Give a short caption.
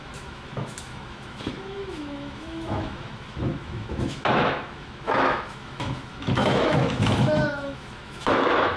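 Shop sounds of clamping a hickory panel glue-up: boards and bar clamps handled with scattered clicks and knocks.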